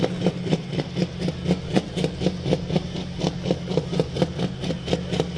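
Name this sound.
tractor engine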